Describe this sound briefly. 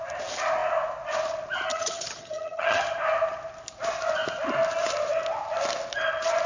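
Pack of rabbit hounds baying continuously on a running rabbit's trail, several voices overlapping. Close, sharp crackles of brush and twigs are heard throughout.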